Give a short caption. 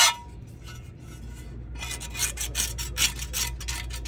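Razor blade scraping old gasket material off the metal flange of an EZGO TXT electric rear-end oil pan, in short quick strokes.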